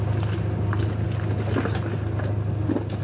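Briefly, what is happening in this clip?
JCB 3DX backhoe loader's diesel engine running under hydraulic load as the backhoe bucket digs murum (gravelly soil) and loads it into a tractor trolley. Soil and stones scrape and clatter against the bucket. The engine note dips briefly a few times as the arm moves.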